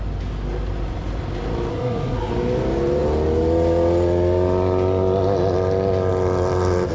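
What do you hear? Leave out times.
A car engine accelerating.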